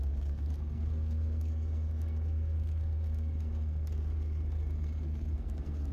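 Steady low rumble of a pickup truck's engine and tyres on a wet road, heard from inside the cab, with faint scattered ticks of rain on the windscreen.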